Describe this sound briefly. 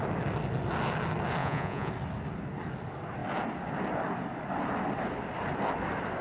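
F-16 fighter jet with a single General Electric F110 turbofan, maneuvering overhead.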